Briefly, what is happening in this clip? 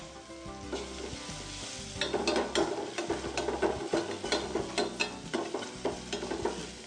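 Chopped garlic, ginger and green chilli sizzling as they fry in hot oil in a stainless-steel saucepan.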